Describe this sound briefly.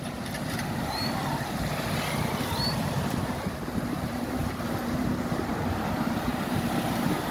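Steady engine and road noise of a vehicle moving along a street.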